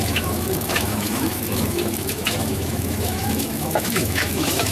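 Okonomiyaki frying on a hot flat-top griddle: a steady sizzle with scattered crackles and pops, over a low steady hum.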